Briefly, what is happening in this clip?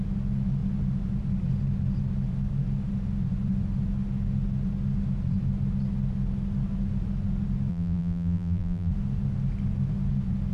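A boat's motor running steadily, giving a low, even hum.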